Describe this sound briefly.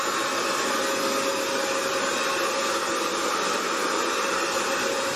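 Hoover FloorMate Edge hard-floor wet cleaner running steadily: a constant motor whine over the rush of its suction.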